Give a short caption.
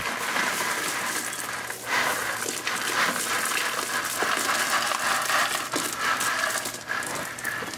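Gravel poured from a plastic five-gallon bucket onto a gravel bed, covering the heating cables with a top layer.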